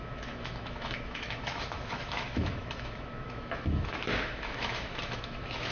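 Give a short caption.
Scissors snipping through a small packaging bag, with the bag crinkling and rustling as it is handled and pulled open.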